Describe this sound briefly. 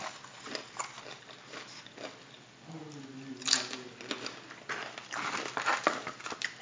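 A person biting and chewing crunchy food close to the microphone, with scattered crunches.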